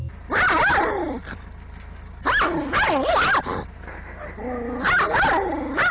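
A dog barking in three long, wavering calls, each about a second, with pauses between.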